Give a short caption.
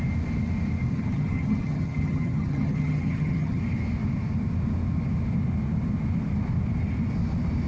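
Steady running noise inside the passenger cabin of an N700-series Tokaido Shinkansen at speed: a deep, even rumble of wheels and air, with a thin steady high whine above it.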